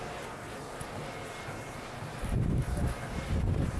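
Treadmill running with a steady low hum, with two heavy low rumbles about a second apart near the end.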